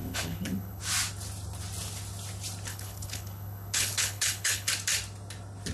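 Washed rice tipped from a mesh strainer into a pan of stock. A little past the middle comes a quick run of about six sharp knocks, as the strainer is rapped on the pan's rim to shake the last rice out, over a steady low hum.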